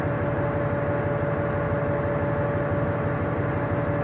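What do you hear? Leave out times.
Steady drone of an anchored ship's running machinery: a constant hum with a high steady tone over an even rushing noise.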